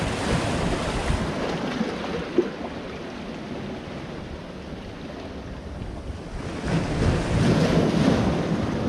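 Sea swell washing onto and breaking against shoreline rocks. One surge comes near the start and a louder one about six and a half seconds in.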